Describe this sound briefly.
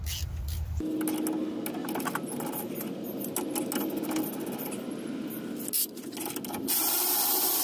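Cordless electric ratchet spinning out differential cover bolts in short trigger pulls.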